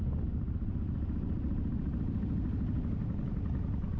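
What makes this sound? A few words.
vehicle engine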